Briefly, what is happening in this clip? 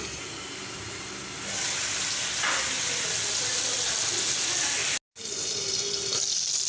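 Chicken curry sizzling in a frying pan.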